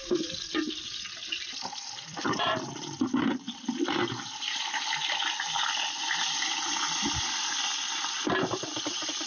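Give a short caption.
Scattered knocks and clatter of handling.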